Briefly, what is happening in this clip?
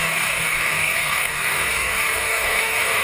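Suzuki GSX-R 1000's inline-four engine running steadily at road speed under heavy wind rush, its pitch creeping slowly upward.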